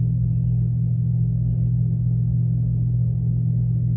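A steady low hum that holds unchanged throughout, with no speech over it.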